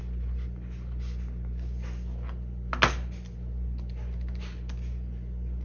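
Keys of a Texas Instruments TI-30Xa calculator being pressed, a scatter of faint clicks, with one sharper knock about two and a half seconds in as the calculator is set down on the clipboard. A steady low hum runs underneath.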